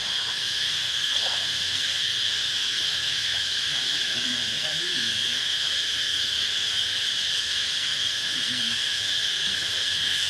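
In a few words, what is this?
insects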